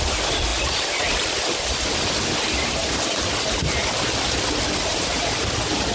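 Water trickling and dripping off a wet cast net as it is hauled up out of a pond, with a single light knock about three and a half seconds in.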